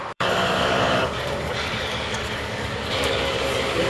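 Truck engine running while a truck-mounted hydraulic loader crane lifts felled pine logs onto the bed, a steady mechanical drone with a higher whine. It starts abruptly just after the beginning and is loudest for about the first second.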